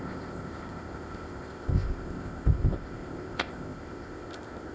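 Steady low outdoor rumble with a few dull low thumps about two and three seconds in, then a sharp click.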